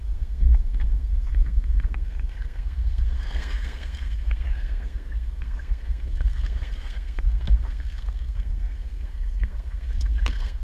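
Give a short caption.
Kayak paddling: paddle strokes splashing in the water, with scattered sharp knocks of gear against the hull. A steady low wind rumble on the microphone runs underneath.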